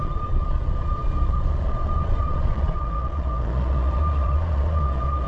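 Large party fishing boat's engines running steadily underway: a constant low rumble with a thin steady whine above it that stops near the end.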